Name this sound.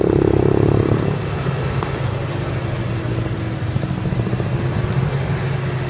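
SUV engine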